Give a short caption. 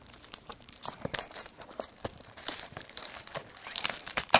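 Clear cellophane shrink-wrap crinkling and tearing as it is pulled off a Blu-ray case.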